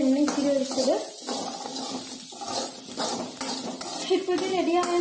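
A metal spoon scraping and clinking against a metal kadai as a dry vegetable stir-fry is stirred. A high child's voice is heard in the first second and again near the end.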